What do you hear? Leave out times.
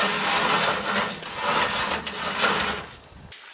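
Truck running on the road, heard from inside the cab as a steady hum.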